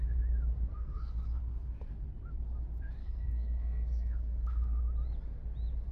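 Birdsong: a phrase of a held, warbling whistle followed by a short lower trill, repeated about every three seconds, over a steady low rumble.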